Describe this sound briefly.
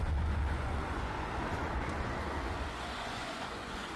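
Road traffic on a city street.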